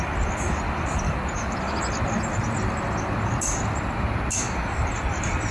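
Wind rumbling on the microphone over a steady outdoor hiss, with two brief high chirps a little after the middle.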